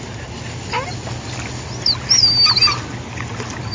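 Bird calls: a short rising whistle about a second in, then a louder warbling whistle that sweeps up and down in pitch near the middle, over a steady low background noise.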